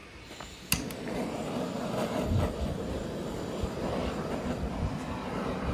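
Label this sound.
blowtorch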